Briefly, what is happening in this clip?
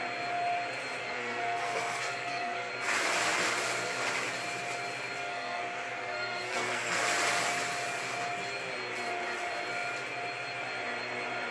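Stick vacuum cleaner with a powered floor head running over a rug strewn with small debris.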